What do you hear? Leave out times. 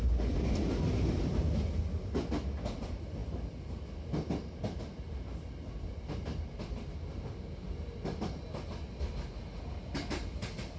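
Hankyu 7000-series commuter train running, heard inside the car by its closed doors: a steady low rumble of wheels on rail with clicks and clacks over the joints.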